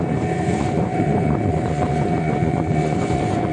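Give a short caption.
Small tour boat's engine running steadily under way, holding one even pitch, with wind on the microphone.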